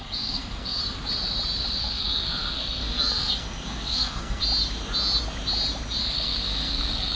tokyo, kiyosumishirakawa garden, cicades
at a small traditionel japanese fountain, an evening closing anouncement some muzak and the sensational strong cicades in the nearby trees
international city scapes - social ambiences and topographic field recordings